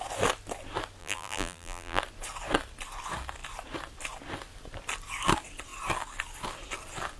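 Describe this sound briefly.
Close-miked biting and chewing of hard, crunchy purple crystal-textured cubes.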